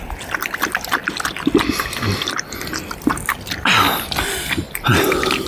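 A dog and a man drinking from a shallow puddle on rock: quick wet lapping clicks, then two louder slurps about three and a half and four and a half seconds in.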